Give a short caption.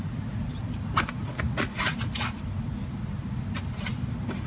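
Cats shifting about inside a fabric pop-up cat tent.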